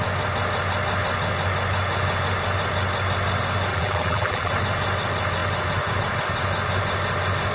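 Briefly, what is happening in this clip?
International T444E 7.3-litre V8 diesel idling steadily.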